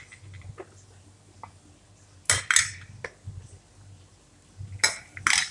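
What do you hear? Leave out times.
Plastic snap-lock spice container lids being unclipped and lifted open, giving clusters of sharp plastic clacks.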